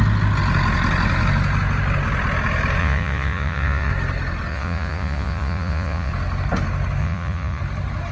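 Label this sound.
tow truck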